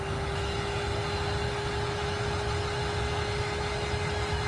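Handheld electric heat gun running steadily: a motor whine at one held pitch over the rush of its fan's air, drying a freshly applied layer of chalk paste.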